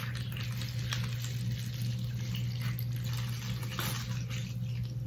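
A thin stream of water poured from a plastic pitcher into a shallow plastic tray: a faint trickle with small drips and splashes, over a steady low hum.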